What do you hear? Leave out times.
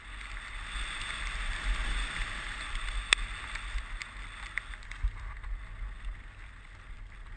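Wind buffeting the microphone and mountain-bike tyres rushing over loose dirt on a fast descent, swelling and easing in waves, with a few sharp knocks from the bike hitting bumps.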